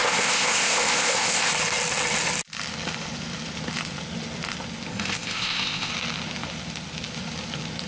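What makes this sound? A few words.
frying pan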